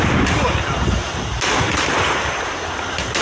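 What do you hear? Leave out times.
Aerial fireworks shells bursting overhead.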